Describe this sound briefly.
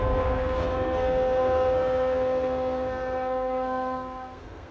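Cargo ship's horn sounding.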